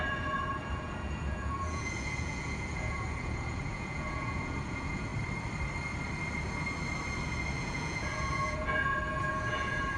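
METRO Blue Line light rail train, a Bombardier Flexity Swift car, running into a station platform and slowing: a steady rumble of wheels on rail with a cluster of steady tones at the start, which give way to a single held high whine from about one and a half seconds in until near the end, when the cluster of tones returns.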